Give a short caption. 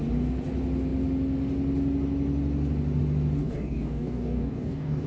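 Interior of an Alexander Dennis Enviro 400 double-decker bus on the move: a steady low engine rumble with a drivetrain whine that rises and falls several times as the bus speeds up and slows.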